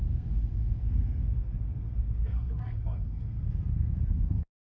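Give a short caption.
A vehicle engine idling with a low, steady rumble.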